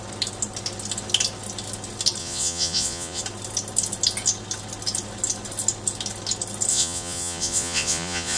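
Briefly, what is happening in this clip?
Continual irregular popping and crackling from hot mineral oil, at about 120 °C, with pieces of laser-sintered nylon in it: moisture boiling out of the nylon, which the experimenter is pretty sure of.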